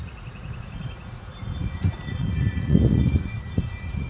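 Wind buffeting the microphone outdoors: an uneven low rumble that gusts up to its loudest about three seconds in, then eases. Quick high chirps early on and thin high tones later sound above it.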